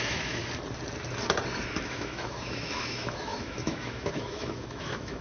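Saucepan of water at a foaming boil, near boiling over, bubbling faintly, with a few light clicks from a fork against the pot.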